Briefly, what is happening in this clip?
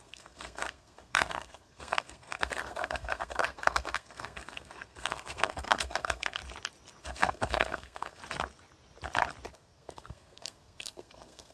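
A dog eating from a paper bowl.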